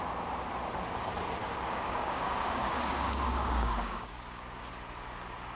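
Red 2009 Ford Focus coupe driving by, heard mostly as steady tyre and road noise with a low rumble that swells about 3.2 s in. The sound drops away sharply about 3.5 s in, leaving a quieter steady hiss.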